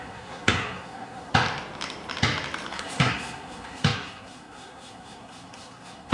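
Hand trigger spray bottle squirting a liquid solvent onto an engine block: a series of short hissing sprays about one a second, then a pause and one more spray near the end.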